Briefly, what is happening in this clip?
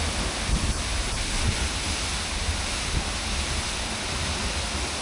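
Seljalandsfoss waterfall, heard from behind its falling curtain: a loud, steady rush of falling water and spray.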